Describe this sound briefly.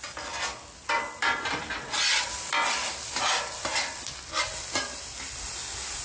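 Metal spatula scraping and tossing diced onions and bell peppers across the hot steel top of a Camp Chef Gridiron griddle. The vegetables sizzle steadily under a string of quick, sharp scrapes.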